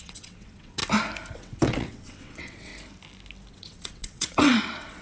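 Gloved hands squeezing and working a large raw octopus to force its beak out, with wet squishing, three short exclamations of effort, and a few small scissor clicks near the end.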